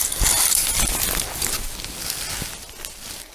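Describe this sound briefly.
A shower curtain hook being worked onto a tension rod and closed: scattered clicks and small rattles, with the curtain rustling and a few dull bumps of the rod being handled.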